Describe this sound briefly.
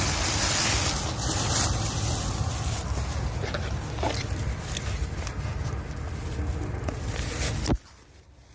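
Dry grass rustling and crackling with handling noise while a steel rat trap is set by hand at a burrow.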